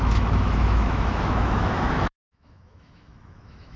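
Outdoor car-meet ambience with a steady low rumble, such as vehicles idling nearby. A little over halfway through it cuts off abruptly to silence, then quiet outdoor background sound slowly fades back in.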